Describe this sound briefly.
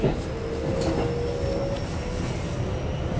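Keikyu New 1000 series electric train heard from inside the car: the Toshiba IGBT VVVF inverter and traction motors whine with a pitch that climbs slowly as the train accelerates, over a steady rumble of wheels on rail with a few light knocks.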